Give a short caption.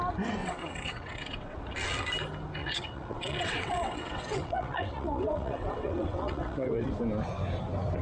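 Irregular clicks, clinks and scrapes of via ferrata climbing gear: lanyard carabiners sliding and catching along the steel safety cable, mixed with hands and shoes scraping on rock.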